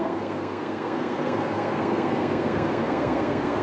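Steady background noise, an even rushing hiss with no distinct events, in a pause between recited syllables.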